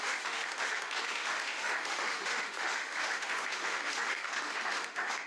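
A small crowd of people in a room applauding, with many hands clapping steadily. The clapping dies away at the very end.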